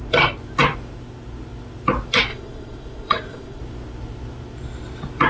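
Tarot cards being handled on a table: about six short, sharp clicks at uneven intervals, faint over quiet room tone.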